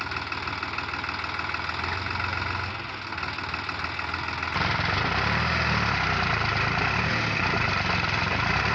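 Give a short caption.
Sonalika DI-35 RX tractor's diesel engine working hard while the tractor, stuck in loose sand, tries to pull a fully loaded sand trolley.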